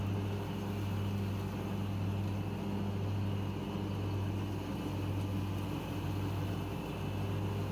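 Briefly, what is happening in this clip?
Gravely mower's engine running steadily as it chops leaves.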